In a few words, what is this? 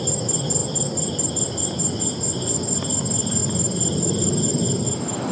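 insects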